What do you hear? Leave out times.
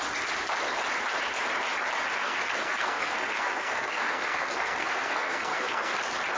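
Audience applauding.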